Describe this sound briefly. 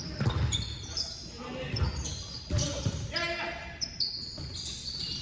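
Indoor volleyball play in a large, echoing gymnasium: the ball being struck and hitting the floor now and then, with several sharp hits, amid players calling out and chatting.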